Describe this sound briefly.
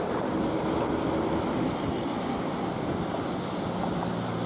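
Passenger train rolling slowly across a sea bridge under a 15 km/h speed limit: a steady rumble of coaches on the rails, mixed with heavy wind on the microphone and surf breaking on rocks.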